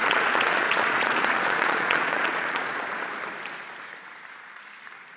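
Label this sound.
applause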